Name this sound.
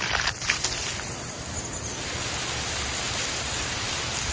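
running water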